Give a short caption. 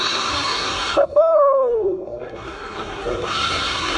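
Electric motors and gearboxes of a Huina 1593 RC excavator whining steadily as it drives up a steep dirt slope on its tracks.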